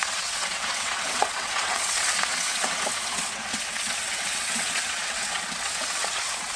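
Hot oil sizzling in a cast-iron Dutch oven as potatoes, onions and tomatoes are stirred through it with a wooden spoon: a steady hiss with a few scattered knocks of spoon and vegetables against the pot.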